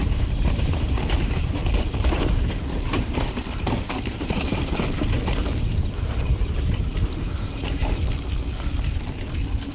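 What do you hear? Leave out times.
Intense Carbine 29er mountain bike riding down a rocky dirt trail: tyres on dirt and rock, with the bike rattling and knocking over bumps, under heavy wind buffeting on the microphone.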